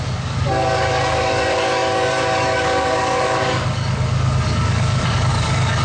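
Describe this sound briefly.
Canadian Pacific GE AC4400CW diesel locomotive approaching with its engine rumble growing louder. It sounds its multi-tone air horn in the grade-crossing pattern: long, long, short, long.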